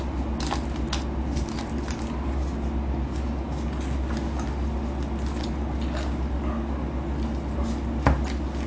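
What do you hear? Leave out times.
Chopsticks clicking and scraping against a plate and a cardboard chicken box as fried chicken pieces are picked apart.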